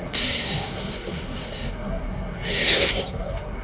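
A person slurping spicy instant noodles, with air drawn in through the mouth: a long hissing slurp of about a second and a half, then a shorter, louder slurp near the end.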